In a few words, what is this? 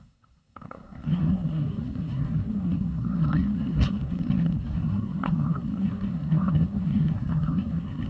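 riding noise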